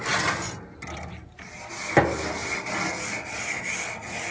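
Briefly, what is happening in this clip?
Grill brush scrubbing the metal grates of a gas barbecue: quick back-and-forth scraping strokes with sharp knocks as the brush head hits the bars.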